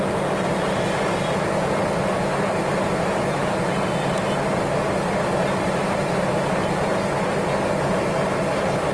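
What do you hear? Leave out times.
Steady, unchanging drone of a diesel locomotive engine with train running noise, loud throughout.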